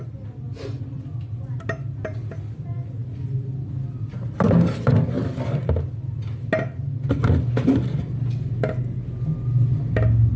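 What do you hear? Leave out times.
Clinks and knocks of a metal basin and cleaver being handled while a coconut is turned over the basin.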